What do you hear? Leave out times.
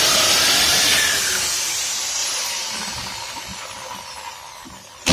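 Handheld electric drill boring holes into a wall for wall plugs.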